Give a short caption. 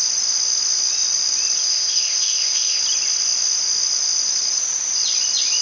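Insect chorus of crickets and similar night insects.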